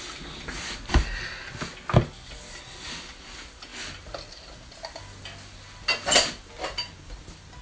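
A bristle paintbrush scrubbing thick paint and gesso across a textured canvas in short strokes, with two sharp knocks about a second and a half and two seconds in.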